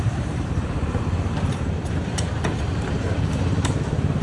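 A large knife chopping and slicing fish on a wooden log block: a heavy thud at the start, then a handful of sharp knocks and clicks from the blade. Under it, a steady low rumble of motor-vehicle noise.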